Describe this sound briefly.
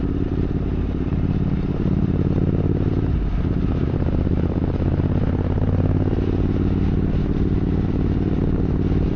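Triumph Speed Twin 1200's parallel-twin engine running steadily under way.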